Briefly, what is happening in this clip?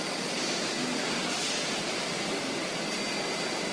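PADE five-axis CNC machining centre running: a steady machine noise with a faint high steady whine, broken by a few short hisses.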